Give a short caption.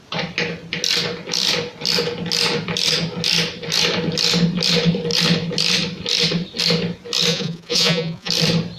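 Ratcheting spanner working a wheel nut onto a hub.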